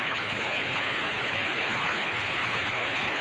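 Steady rushing of water, an even hiss without rhythm or pauses.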